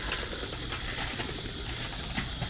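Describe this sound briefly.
Street ambience by a playground: a steady high-pitched hiss over a low rumble, with a few light taps.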